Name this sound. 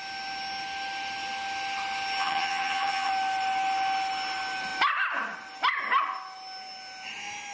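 vacuum cleaner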